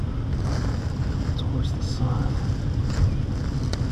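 Wind noise on the microphone: a steady low rumble with a hiss over it.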